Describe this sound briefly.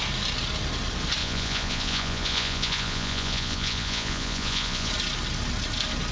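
Kubota B2650 compact diesel tractor running steadily, driving a brush hog rotary cutter.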